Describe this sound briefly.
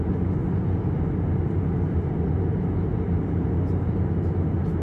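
Jet airliner cabin noise in flight beside the wing engine: a steady low rush of air and turbofan engine.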